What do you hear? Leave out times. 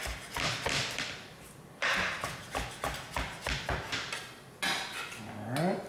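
Kitchen knife roughly chopping fresh cilantro on a cutting board.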